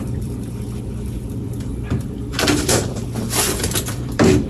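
Clattering and knocking of a metal smoker rack being handled, ending in two sharp knocks as it is set down.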